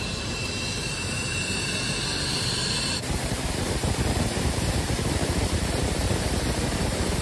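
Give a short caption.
A steady hum with a high whine.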